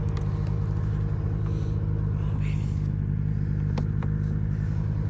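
A vehicle engine idling steadily with a low, even hum. A sharp click about four seconds in.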